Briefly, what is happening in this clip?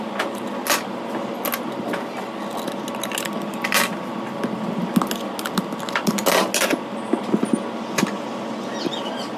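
Plastic fan housing and small hand tools clicking and clattering on a tabletop as they are handled.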